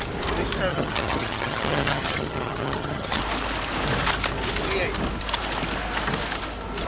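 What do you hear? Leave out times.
Quad scull under way at a steady stroke rate.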